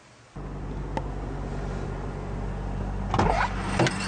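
Car engine running, a steady low hum heard inside the cabin, starting abruptly about half a second in. A sharp knock comes near the end.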